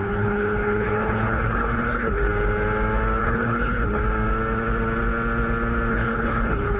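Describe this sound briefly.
A sport bike's engine at racing revs, heard onboard.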